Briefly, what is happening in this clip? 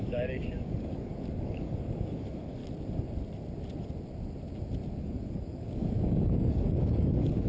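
Wind buffeting the camera microphone of a paraglider in flight.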